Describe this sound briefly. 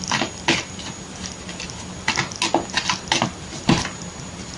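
Tarot cards being handled and shuffled by hand: a scattered series of faint taps and flicks.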